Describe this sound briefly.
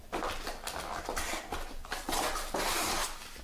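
A cardboard trading-card hobby box being handled on a table: a few soft knocks, with brushing and scraping of cardboard against hands and tabletop.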